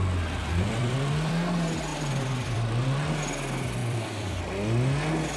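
Volvo 240's turbocharged B230FT inline-four engine running, revved up and back down about three times in quick blips.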